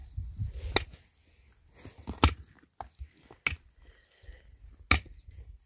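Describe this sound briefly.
Pickaxe striking into stony soil.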